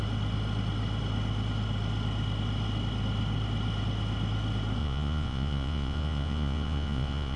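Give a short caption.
Tri-axle dump truck backing up.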